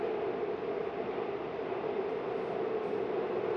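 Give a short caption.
Shinbundang Line electric train running at speed through a tunnel, heard from inside the car.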